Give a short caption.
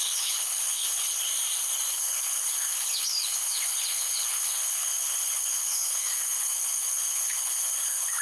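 Insects ringing steadily at a high pitch, with scattered short bird calls over them.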